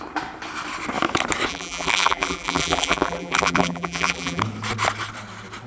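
Handling noise of a camera being moved about close to the microphone: rustling and scraping with many sharp clicks. A low steady hum comes in about four seconds in.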